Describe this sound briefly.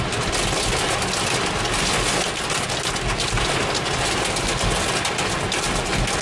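Hail and heavy rain pelting a car's roof and windshield, heard from inside the car: a dense, unbroken clatter of countless small hits.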